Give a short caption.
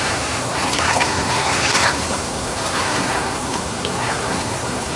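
Small waves lapping and splashing irregularly at a lakeshore.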